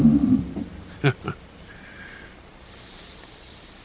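A man's low, breathy laugh trailing off in the first moment, followed by two short clicks a little over a second in, then faint background hiss.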